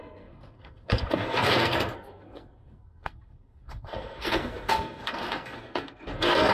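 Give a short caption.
Steel head gate of a cattle chute clanging and rattling as it is swung open to let a calf out and caught shut on the next calf, several separate metal clanks with short quiet gaps.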